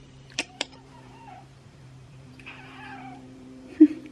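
Domestic cats meowing: a few faint meows and one short, louder call near the end. Two sharp clicks sound about half a second in, over a steady low hum.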